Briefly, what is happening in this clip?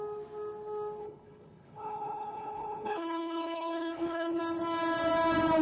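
Horn of an approaching train: a few shorter blasts.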